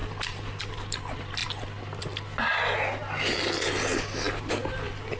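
Watermelon being chewed close to a lapel microphone: wet, crunchy chewing with many small smacking clicks. Two louder, breathier mouth sounds come in the middle.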